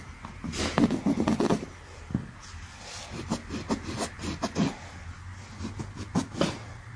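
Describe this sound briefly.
Close scraping and picking at a stuck-on blob on upholstery fabric with a plastic scraper, fingertips and a cloth: irregular scratchy scrapes and small clicks, with a faint steady low hum underneath.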